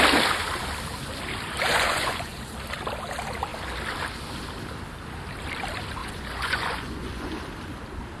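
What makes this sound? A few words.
sea waves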